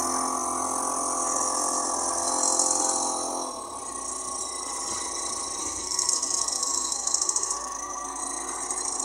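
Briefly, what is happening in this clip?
A small cabin cruiser's Chinese-made engine running steadily under way.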